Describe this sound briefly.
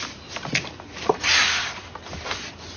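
Paper and cardstock pages of a handmade junk journal being handled and turned: rustling, with soft taps and clicks, and a few louder rustling sweeps as pages are turned.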